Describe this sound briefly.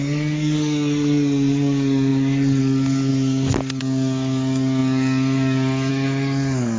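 A small engine running at a steady high speed.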